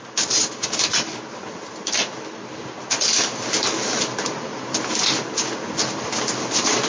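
Paper takeaway bag rustling and crinkling as a hand opens it and rummages inside, with irregular sharp crackles, a few of them louder.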